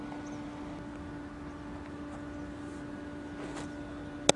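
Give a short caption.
A baseball popping into a leather glove.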